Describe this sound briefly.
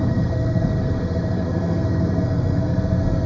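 Steady hum with a few held whining tones, the cabin noise of a news helicopter picked up by the reporter's open microphone.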